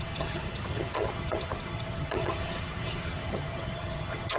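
Hand ratchet turning the mounting bolts of a plastic fuel pump on a Kohler engine, giving a handful of separate sharp clicks spread over a few seconds.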